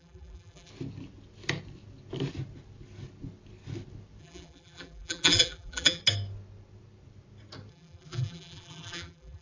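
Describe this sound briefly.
A screwdriver working the rusty screws and metal parts of an antique electric door bell: irregular small clicks, scrapes and rubs of metal on metal.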